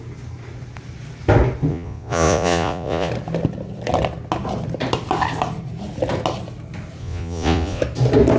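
Clatter of kitchen handling at a plastic blender jar: peeled garlic cloves tumbling in from a bowl, with knocks of a spoon and the jar's lid. The knocks and rattles start about one and a half seconds in and go on irregularly.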